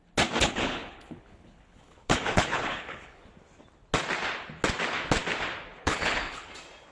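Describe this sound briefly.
Pistol-caliber carbine shots, fired in quick pairs and short strings with pauses between them, each crack trailed by a ringing echo.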